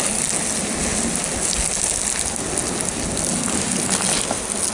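A thin stream of drinking water pouring onto still-hot campfire ashes, hissing steadily with scattered small crackles as the embers are doused.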